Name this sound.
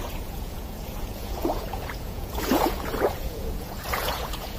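lapping water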